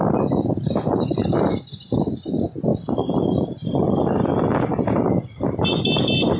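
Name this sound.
motorcycle ride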